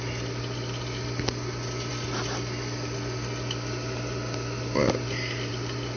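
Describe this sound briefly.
Steady electric hum from running saltwater-pool equipment at the salt chlorine generator.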